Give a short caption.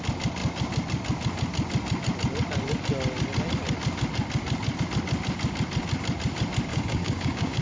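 Kubota DC-105X combine harvester running steadily while it cuts rice.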